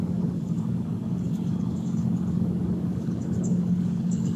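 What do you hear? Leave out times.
Jeep Wrangler Rubicon 4xe driving on a dirt forest trail, with a steady low hum throughout.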